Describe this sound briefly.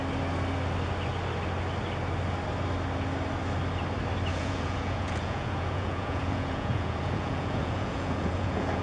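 Steady low engine drone of a large container ship and its pilot boat under way, over a constant rush of noise, with a faint higher hum that comes and goes.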